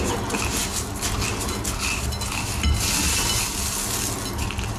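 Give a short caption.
Dry cornflakes crackling and rustling in a ceramic bowl as hands press and roll a mince-wrapped Scotch egg in them.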